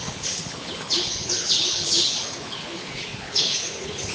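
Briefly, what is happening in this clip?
Small birds chirping over steady outdoor background noise.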